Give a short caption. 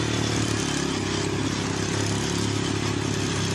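Small ATV engine running steadily as the quad rolls slowly along a dirt trail, its pitch rising and falling with the throttle.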